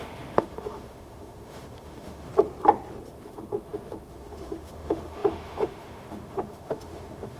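Irregular light clicks and knocks of a gloved hand turning and handling the hydraulic tank breather cap under the cab of a Cat 259D3 compact track loader, with two louder knocks close together about two and a half seconds in.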